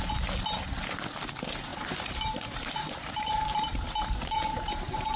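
Herd of goats walking along a dirt road, many small hoof clicks on the gravel.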